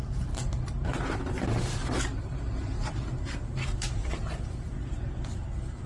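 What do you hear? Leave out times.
Packaging being handled during the unboxing of a DJI OM 5 gimbal: rustling of the cardboard retail box and its plastic wrap, mixed with sharp taps and knocks as the box is handled and its lid lifted off.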